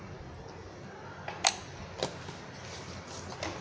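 Low steady room noise with a few short, sharp clicks: two near the middle, about half a second apart, and fainter ones near the end.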